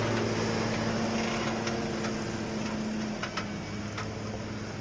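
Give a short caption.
Case Maxxum 125 tractor's diesel engine running steadily under load as it pulls a subsoiler through muddy ground. The steady drone swells and fades as the tractor passes, with a few brief dips.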